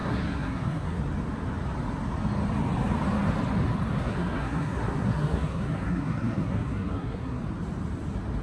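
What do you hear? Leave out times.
Road traffic running steadily.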